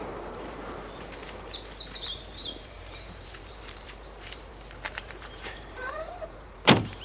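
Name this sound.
temple bell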